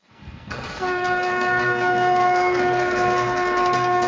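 One long, steady horn-like note that swells in over the first second and is then held at an even pitch.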